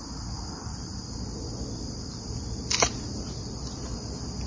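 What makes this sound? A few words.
insects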